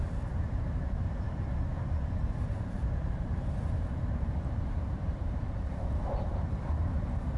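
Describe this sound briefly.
Shinkansen train running, heard inside a passenger car.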